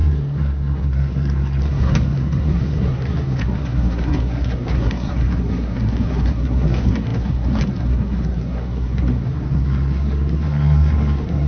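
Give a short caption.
Off-road vehicle's engine running at low revs, heard from inside the cab.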